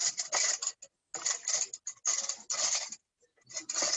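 Hands kneading a flour-and-water dough in a stainless steel bowl: about four rubbing, scraping strokes against the bowl with short pauses between.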